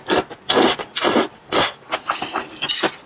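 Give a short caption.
Close-miked eating of thick, saucy stir-fried noodles.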